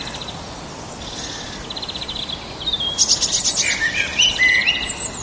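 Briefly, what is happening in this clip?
Several small songbirds singing.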